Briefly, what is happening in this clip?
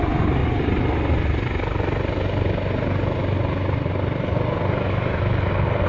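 Fire rescue helicopter flying overhead.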